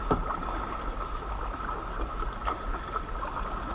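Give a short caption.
Kayak paddle strokes on calm water: blades dipping and pulling with repeated splashes and drips.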